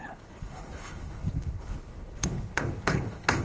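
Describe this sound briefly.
Hammer blows at the roof edge, in quick runs of sharp strikes with a couple of pauses, nailing insulation foam and roofing sheet down onto the wooden roof framing.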